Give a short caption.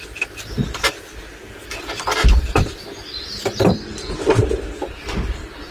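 Scattered clicks, taps and knocks of hands and tools working around a Yamaha R1's engine bay, fitting silicone hoses and their clamps.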